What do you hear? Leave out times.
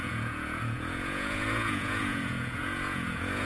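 Yamaha TT-R trail bike's single-cylinder four-stroke engine running while riding, its pitch rising and falling again and again as the throttle opens and closes.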